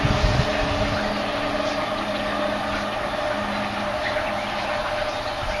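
A steady mechanical hum made of a few constant tones, over an even hiss, with a couple of low thumps at the start.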